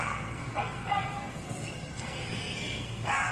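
A dog barking in high-pitched yips, in short bursts at the start, about a second in, and a longer run near the end.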